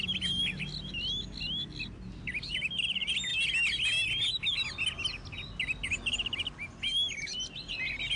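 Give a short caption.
Orange-headed thrushes singing over one another in a dense, almost unbroken stream of quick, varied whistled phrases, with only brief pauses.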